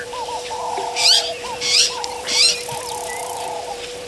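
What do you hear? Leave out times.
Wild birds calling.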